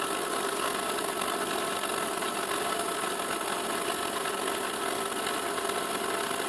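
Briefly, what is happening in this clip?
CNC milling machine running a pocketing cut with a 5 mm slot drill: a steady hiss from its stepper motors, with several steady tones from the spindle and drive, starting abruptly and holding level.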